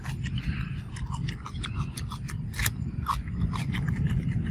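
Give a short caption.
A macaque biting and chewing a raw cucumber, with irregular crunches and clicks.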